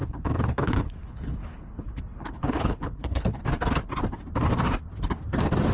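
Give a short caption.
Hammer knocking at a truck utility box compartment lock whose rivets have been drilled out, to drive it loose. A few separate sharp knocks.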